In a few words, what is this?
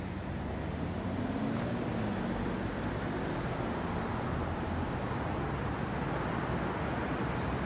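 road traffic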